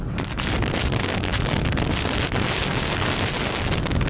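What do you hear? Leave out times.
Loud wind noise buffeting the action camera's microphone, a dense rumbling rush that runs on without a break.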